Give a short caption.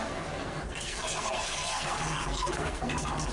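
Washing machine mid-cycle: water sloshing in the turning drum over a low motor hum.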